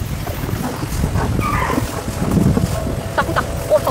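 A low outdoor rumble, with a few short animal calls, faint around the middle and clearer near the end.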